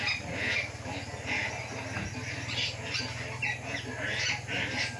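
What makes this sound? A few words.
animal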